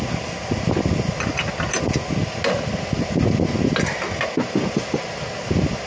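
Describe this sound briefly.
A 15/16 wrench turning a nut on a bolt of a steel lawn-tractor hitch bracket: irregular metal clicks and clinks as the nut is snugged down.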